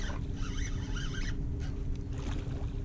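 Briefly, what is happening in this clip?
Water sloshing around a plastic kayak as a hooked redfish is played on a spinning rod, over a steady low rumble, with short scratchy noises now and then.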